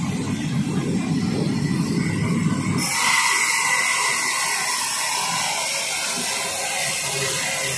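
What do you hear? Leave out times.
Sawmill band saw running while a log is pushed through it on the carriage.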